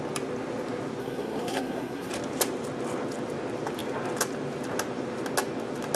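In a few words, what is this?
squirrel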